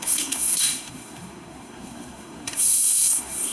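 Air hissing in two short bursts about a second apart at the valve of a body bucket's inflatable air pockets, as their air is adjusted. A few clicks come before, the sharpest about half a second in.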